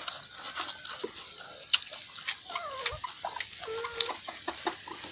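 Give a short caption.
Eating by hand from a steel plate: small crunches, smacking and clicks of fingers and food against the plate.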